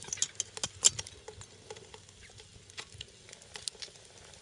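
Wood cooking fire crackling in irregular sharp ticks and pops under an enamelware pot.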